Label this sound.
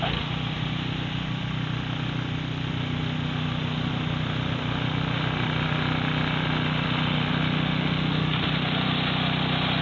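snow blower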